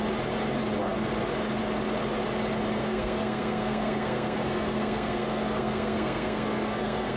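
Steady low hum over an even hiss: room tone.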